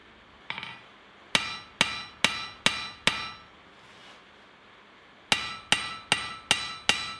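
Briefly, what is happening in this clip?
Blacksmith's hand hammer forging a hot steel brush handle on the anvil in three quick runs of about five, seven and six blows, each blow ringing.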